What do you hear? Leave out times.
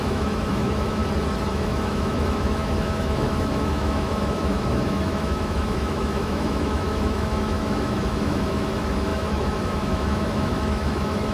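Steady machinery hum of a bakery's rotating-deck bread oven and its equipment running, with several held tones.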